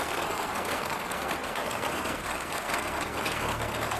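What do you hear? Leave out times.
Steady hiss of rain falling around an open-sided hut.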